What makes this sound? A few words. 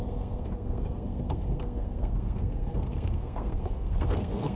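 wind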